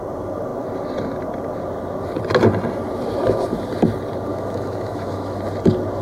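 Handling noise from an airsoft rifle with a scope camera mounted on it: a steady low rustle with a few sharp knocks and clicks as the rifle is shifted behind cover.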